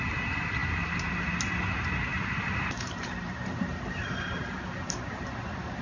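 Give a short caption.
Steady outdoor background: an even hiss over a low rumble.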